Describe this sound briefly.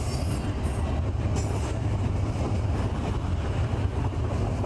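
Double-stack intermodal well cars rolling past: a steady heavy rumble and clatter of steel wheels on rail. A few brief high squeals from the wheels come and go over it.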